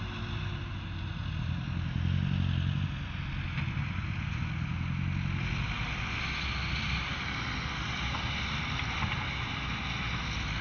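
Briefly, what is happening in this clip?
Heavy diesel engines of earthmoving machinery running.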